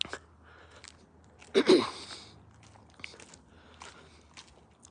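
Soft, irregular crunches and clicks of footsteps on a leaf-strewn sidewalk, with a short wordless vocal sound from a man, falling in pitch, about two seconds in.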